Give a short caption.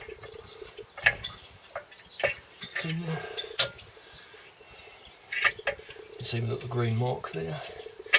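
Metal clinks and knocks as a new clutch plate and clutch cover are handled and offered up to an engine flywheel.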